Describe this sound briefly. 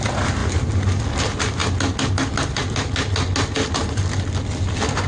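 Vacuumed popcorn pieces rattling and clicking as they are poured and shaken out of a clear plastic vacuum dust cup into a plastic zipper bag.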